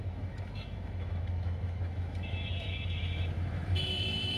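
Diesel locomotive horn sounding twice as the train approaches, a short blast and then a longer one starting about four seconds in, over a steady low rumble.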